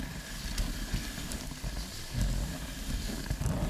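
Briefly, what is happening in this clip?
Steady rumble of riding a snow scooter along a packed snowmobile trail, with wind buffeting the microphone and a few small knocks from bumps in the track.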